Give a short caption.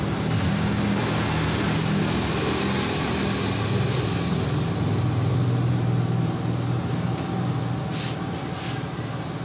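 A motor vehicle engine running nearby as a low rumble.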